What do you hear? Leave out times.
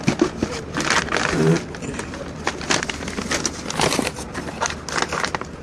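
Paper mailer packaging and a cardboard shoebox rustling, scraping and knocking as they are handled and opened by hand, in irregular bouts with a few sharper crackles.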